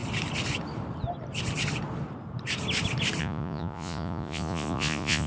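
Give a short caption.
A spinning reel cranked in short spurts, with scratchy rubbing of hand and sleeve, as a soft jerkbait is twitched and retrieved. The faint clicking comes in about five bursts.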